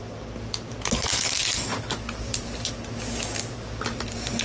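Light clicking and rattling: a quick, dense cluster of sharp clicks about a second in, then scattered single ticks.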